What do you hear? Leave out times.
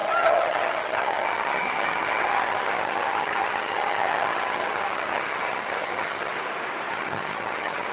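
Audience applauding after a speech.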